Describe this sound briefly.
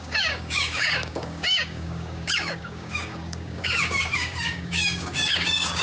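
Red-breasted parakeet giving a string of short, harsh calls that sweep down in pitch.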